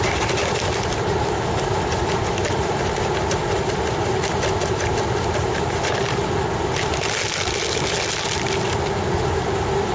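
Crinkling and rustling of a hot chocolate mix packet being handled and its powder poured into an insulated mug, many small crackles, with a louder rustle of the packet about seven seconds in lasting over a second.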